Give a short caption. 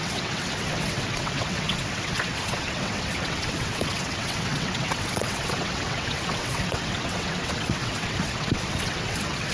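Steady rain falling on a canal's water surface and the grass around it, an even hiss with scattered sharp taps.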